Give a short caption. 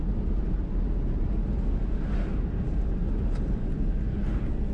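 Car driving on a road: a steady low rumble of road and engine noise, with a few faint ticks.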